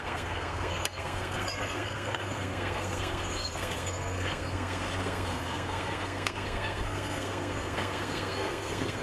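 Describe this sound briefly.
SDLG wheel loader's diesel engine working under load as the bucket pushes dirt and rock, its note rising and falling, with knocks of stones.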